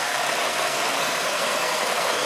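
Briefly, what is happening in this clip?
Vintage tractor engines running as a line of old tractors drives past, a steady continuous engine chug.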